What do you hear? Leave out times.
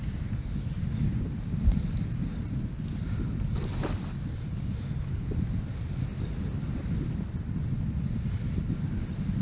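Wind buffeting the microphone of a camera on a windsurf rig while sailing, a steady low rumble, with water washing past the board.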